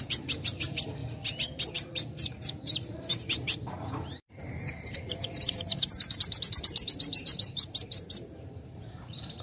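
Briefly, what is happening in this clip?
Young male van Hasselt's sunbird (kolibri wulung) singing: runs of very fast, high-pitched trilling ticks.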